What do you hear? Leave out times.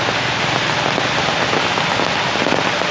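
Steady rain falling on forest foliage: an even hiss with many sharp drop impacts ticking through it.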